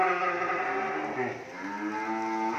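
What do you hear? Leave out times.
Cattle mooing: a series of long, loud moos, one after another.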